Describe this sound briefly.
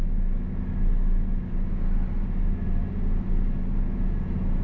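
Versatile 405 tractor's diesel engine running steadily, heard from inside the cab as the tractor drives across the lot towing a disc.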